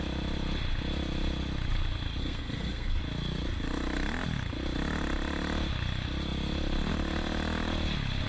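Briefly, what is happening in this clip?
An engine running steadily with its speed shifting now and then, with rattling and a few sharp knocks over it.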